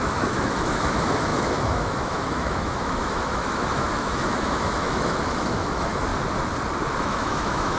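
Sea surf breaking and washing over shoreline rocks: a steady rushing noise.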